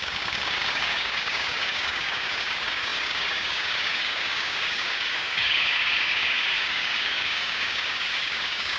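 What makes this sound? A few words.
noise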